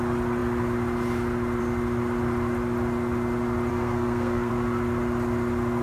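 Potter's wheel motor running steadily: an even hum of two held tones over a low rumble, unchanging while clay is shaped on the spinning wheel head.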